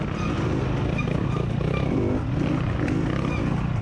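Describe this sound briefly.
Dirt bike engine revving up and down over and over, its pitch climbing and dropping in quick swells as the throttle is worked and gears change.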